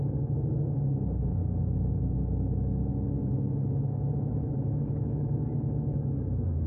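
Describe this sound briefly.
Mercedes-Benz O530 Citaro city bus from 2005 with a Euro 3 diesel and Voith automatic gearbox, heard from inside the passenger cabin while driving. The engine runs steadily.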